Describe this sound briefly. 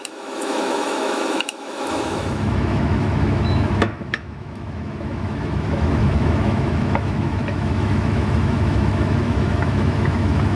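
Vegetables and scrambled eggs sizzling in a non-stick frying pan, with a wooden spatula clicking and scraping against the pan a few times.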